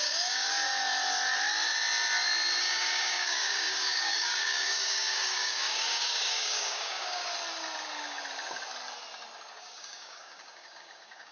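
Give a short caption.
Power saw cutting firewood: the motor's pitch dips and recovers as it bites into the wood.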